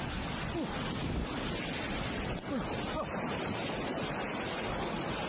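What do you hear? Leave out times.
Flash-flood torrent of muddy water rushing and churning through trees, loud and steady, with wind buffeting the microphone.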